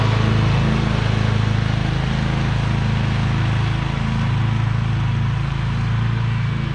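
Toro Titan zero-turn mower's engine running steadily with the cutting blades engaged, mowing the lawn.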